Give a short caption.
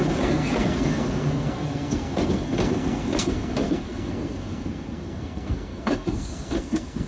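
ScotRail Class 318 electric multiple unit arriving along the platform: a low running rumble with its wheels clicking in pairs over the rail joints as the coaches pass.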